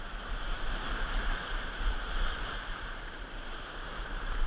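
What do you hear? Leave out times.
Whitewater rapids rushing and splashing around a kayak running them, rising and falling in loudness, with a few sharp knocks now and then.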